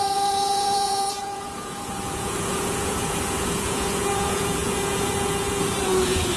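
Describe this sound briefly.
CNC router spindle milling aluminium sheet, a steady high whine with several tones.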